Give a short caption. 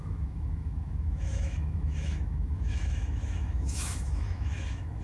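A person breathing close to the microphone in soft, irregular puffs, over a steady low rumble.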